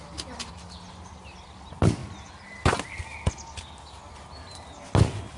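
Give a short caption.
A leather football being kicked again and again on grass.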